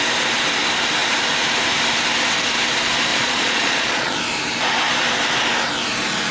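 Quick 861DW hot air rework station blowing a steady hiss of hot air onto a MOSFET to reflow its solder onto the board. The tone shifts slightly a couple of times and the hiss cuts off suddenly near the end.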